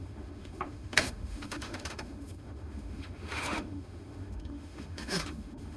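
A corrugated plastic washing-machine drain hose being handled, rubbing and scraping with a rasping, zipper-like sound, with one sharp click a little over half a second in.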